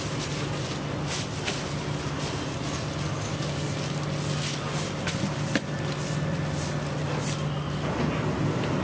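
Steady low mechanical hum, with scattered soft slaps and knocks from dough being worked by hand in a steel bowl.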